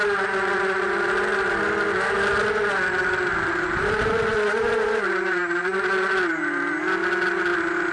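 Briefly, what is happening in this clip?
FPV racing quadcopter's motors and propellers buzzing loudly up close, heard from on board. The pitch rises and falls constantly as the throttle changes through the turns.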